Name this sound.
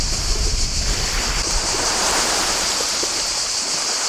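cicada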